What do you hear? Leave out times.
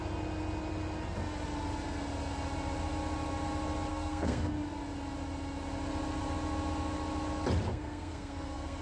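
Concrete line pump and truck mixer running with a steady drone.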